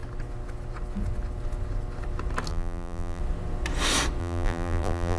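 Small clicks and ticks of a Phillips screwdriver turning out screws from a laptop's plastic bottom cover, with a brief louder rustle about four seconds in.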